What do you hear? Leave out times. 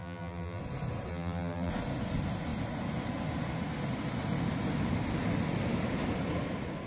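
DJI FPV drone's motors and propellers whining steadily over a rush of wind noise. The whine swells and eases with the throttle.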